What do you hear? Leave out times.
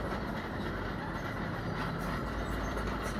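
Crawler earthmoving machine working: steady diesel engine with steel tracks clanking and squealing.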